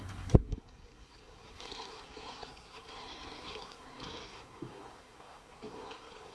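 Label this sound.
knocks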